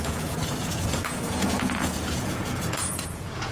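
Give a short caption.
Hammer blows on a red-hot iron ring lying on a steel anvil while it is forged into a door-knob ring.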